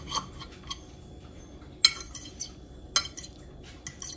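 Metal fork clinking and scraping on a plate while cutting through an omelette. There are a few light clinks and two sharp ones about two and three seconds in.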